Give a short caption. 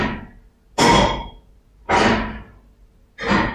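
An African elephant spraying wet mud over its head and back with its trunk, mud-bathing.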